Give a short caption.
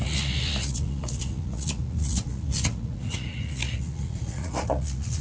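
Metal putty knife scraping and spreading putty on a door frame: a run of short, irregular scrapes and clicks over a steady low hum.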